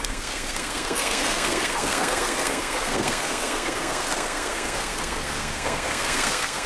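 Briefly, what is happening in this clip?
Jeep Wrangler driving a rough dirt track, heard from a camera mounted on its side: a steady low rumble of wind and tyres with the engine's note pulling under load.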